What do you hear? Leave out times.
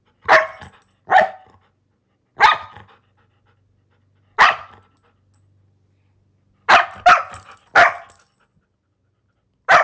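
A dog barking: about twenty short barks, some in quick runs of two or three and a few fainter, with silence between them.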